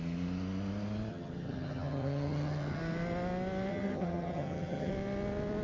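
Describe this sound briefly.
Motorcycle engine pulling away from low speed and accelerating.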